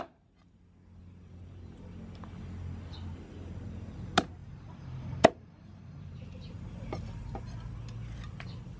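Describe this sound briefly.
Heavy cleaver chopping through raw pork ribs onto a thick wooden chopping board: about a dozen sharp, irregularly spaced strikes.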